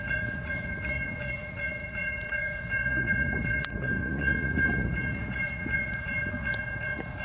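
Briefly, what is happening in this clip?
Railway crossing warning bell ringing in a rapid, even rhythm, the signal of an activated crossing with gates down and lights flashing. Wind buffets the microphone underneath.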